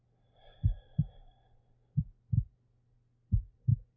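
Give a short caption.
Heartbeat: steady, slow, paired low thumps. Soft, slow breathing rises over them now and then, as in sleep.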